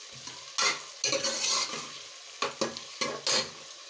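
Onion, garlic and tomato sizzling in hot oil in a metal pot while a metal spoon stirs them, scraping and knocking against the pot about six times.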